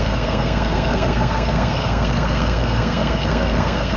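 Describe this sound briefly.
Motorcycle engine running at highway cruising speed, heard from a moving bike, mixed with wind rush; the sound holds steady.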